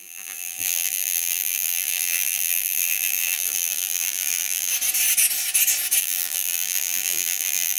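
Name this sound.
model steam engine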